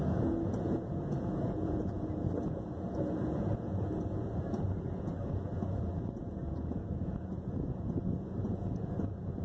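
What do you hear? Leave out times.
Indistinct voices over a steady low rumble of outdoor noise.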